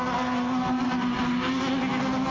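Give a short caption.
Autocross race car engines at full throttle, revving up and dropping again and again through gear changes and lifts.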